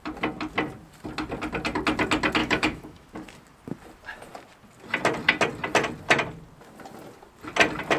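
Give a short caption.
Hand socket ratchet clicking in repeated short runs of fast, even clicks, working the rear leaf-spring shackle bolt on a Ford Super Duty. A few scattered knocks and clicks come before the ratcheting starts.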